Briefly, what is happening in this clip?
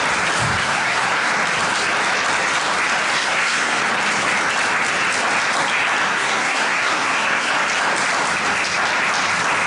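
Concert audience applauding steadily in a hall.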